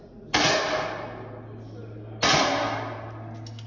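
Two air rifle shots on the indoor range, about two seconds apart, each a sharp crack followed by a ringing echo that fades over about a second.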